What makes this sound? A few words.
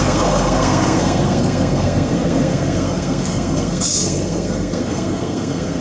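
vehicle traffic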